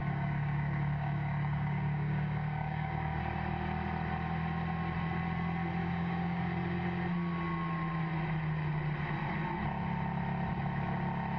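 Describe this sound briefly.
Legends race car's motorcycle-derived engine running hard, heard from inside the cockpit with wind and road noise. Its pitch sags and climbs back a few times as the throttle is lifted and reapplied through the turns.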